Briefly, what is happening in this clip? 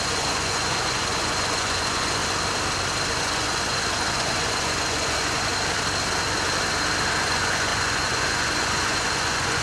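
Steady rushing background noise with a faint, high, steady whine, without distinct events.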